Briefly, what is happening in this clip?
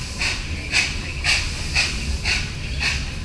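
Steam locomotive hauling the train.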